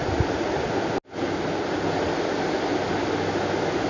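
Steady background hiss of room tone, with a brief total dropout to silence about a second in.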